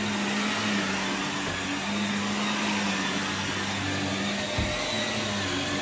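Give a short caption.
Shark NV380 upright vacuum cleaner running steadily on carpet, its whine wavering slightly in pitch as it is pushed back and forth.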